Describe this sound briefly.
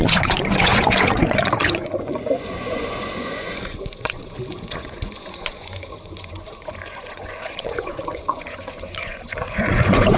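Water noise heard underwater by a swimming camera.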